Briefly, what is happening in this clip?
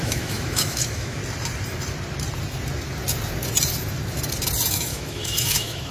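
Scattered light clinks and clicks over a steady low background rumble.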